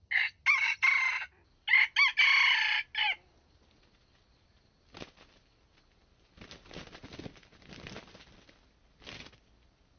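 Junglefowl rooster crowing twice in quick succession, short clipped crows with a rise and fall in pitch. Softer rustling in dry leaves follows later.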